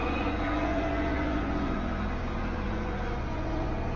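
Compact tractor's engine idling steadily.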